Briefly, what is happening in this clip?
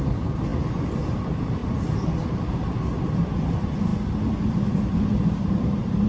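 Inside an Alstom R151 metro train running along the line.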